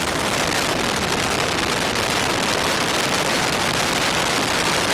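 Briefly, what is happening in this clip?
Helicopter engine and rotor noise heard from inside the cabin: a loud, steady rush with no change in pitch.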